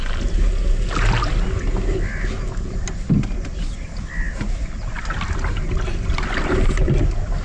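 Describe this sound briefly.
Small boat moving through shallow marsh water, with splashing and knocking from the paddle or pole over a steady low rumble, and a few short bird calls.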